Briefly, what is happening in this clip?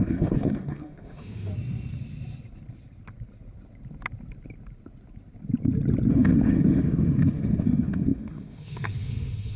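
Scuba diver breathing underwater.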